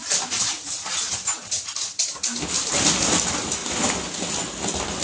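Hollow plastic ball-pit balls clattering and rustling as a cocker spaniel jumps in and digs through them, the rattle growing denser about halfway in. The dog whimpers among the clatter.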